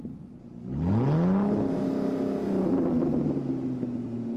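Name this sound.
car engine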